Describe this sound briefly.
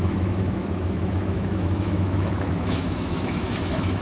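Mutton in yogurt masala being stirred in an aluminium pressure-cooker pot with a wooden spoon: scattered knocks and scrapes of the spoon against the pot, a few of them sharp, over a steady low hum.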